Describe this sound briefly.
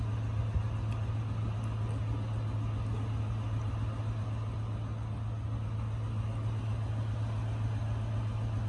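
A motor running steadily with an even low hum.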